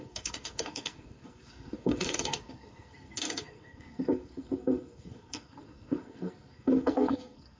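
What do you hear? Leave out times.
Socket ratchet wrench clicking in short bursts on a chainsaw's bar nuts, mixed with clinks and scrapes of the metal socket and saw parts being handled.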